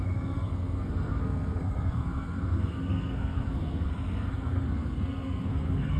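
Steady low rumbling noise with a faint hum, like machinery or a vehicle running.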